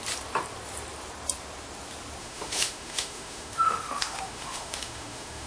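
Scattered light clicks and knocks from a homemade pneumatic airsoft shotgun being handled and worked at its breaking-barrel breech, with a brief squeak about four seconds in.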